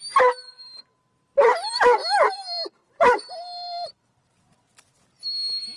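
Ridgeback dog giving sharp yelping barks, three in quick succession about one and a half seconds in, each with a bending howl-like pitch. Another bark trails into a held whine, and a long high-pitched whine comes near the end. The dog is worked up and restless.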